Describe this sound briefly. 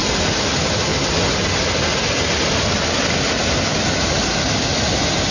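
Steady rushing of water pouring down a waterfall cascade, an even, unbroken noise.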